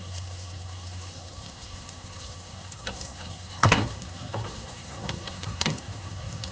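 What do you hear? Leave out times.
Feteer pastry frying in ghee on a hot metal tray, with a steady fine sizzle and crackle.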